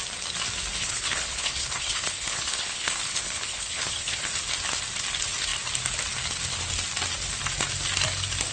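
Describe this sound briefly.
Eggplant, shallots and lemon basil sizzling in hot oil in a nonstick wok: a steady crackling hiss.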